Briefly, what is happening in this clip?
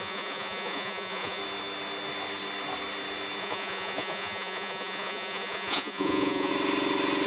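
Vacuum (hoover) dust extraction on a benchtop sandblasting cabinet running with a steady whine.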